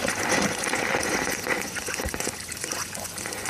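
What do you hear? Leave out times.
Underwater sound heard through an action camera's waterproof housing: water moving.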